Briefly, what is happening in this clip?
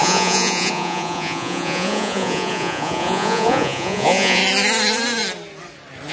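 Several radio-controlled 4WD racing trucks running, their motors revving up and down as they race, with many overlapping pitches rising and falling.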